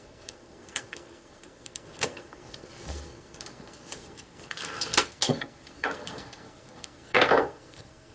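Hands working a hose off a livewell pump's hose nipple: faint scattered clicks, scrapes and rustles, with a few louder knocks and scrapes around the middle and once more near the end.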